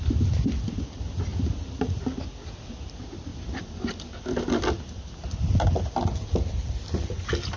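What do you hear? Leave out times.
Puppy mouthing and knocking a red plastic tub about: irregular plastic clicks, knocks and scrapes, with a few low thumps.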